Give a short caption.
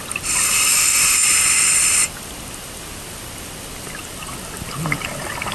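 Scuba regulator exhalation.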